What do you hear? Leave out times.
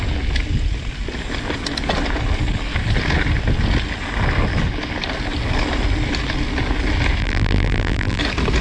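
Mountain bike riding down a rocky dirt trail: tyres on dirt and the bike rattling over the bumps, under a steady rumble of wind on the microphone.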